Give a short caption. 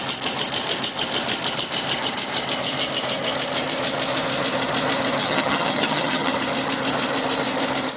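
Multi-head sequin embroidery machine stitching, its needles running in a fast, steady rhythm of strokes.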